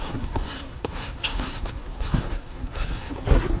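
Pelmeni dough being kneaded by hand on a floured wooden board: irregular soft knocks and thuds as the dough is pressed and pushed against the wood.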